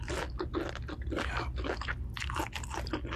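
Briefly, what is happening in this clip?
Crispy fried chicken coating crunching as it is bitten and chewed close to the microphone.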